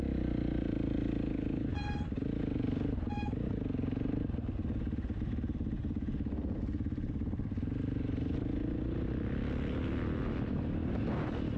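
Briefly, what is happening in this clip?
Husqvarna motocross bike engine heard on-board, running hard through a lap, its note rising and falling as the throttle is worked, with wind and track noise over it.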